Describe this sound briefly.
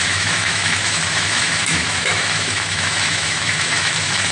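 Onions, capsicum and fried cauliflower sizzling in a stainless steel kadai, with a slotted steel ladle clicking and scraping against the pan.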